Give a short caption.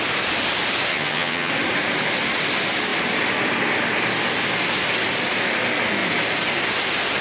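Gravity-feed paint spray gun hissing steadily as compressed air atomises paint onto a car body, with a high-pitched edge to the hiss.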